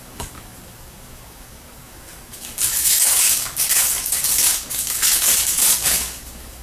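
Foil wrapper of an Upper Deck SP Authentic hockey card pack crinkling and tearing as it is opened by hand: a run of crackly rustles starting a few seconds in and lasting about three and a half seconds.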